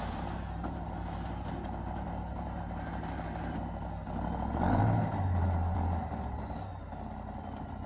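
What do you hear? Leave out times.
Heavy-equipment diesel engine running steadily and rising under load again and again.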